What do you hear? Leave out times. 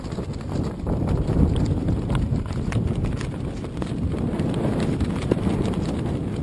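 Steady low rumble of wind and harbour water, picked up through a GoPro's housing, with frequent soft, irregular knocks.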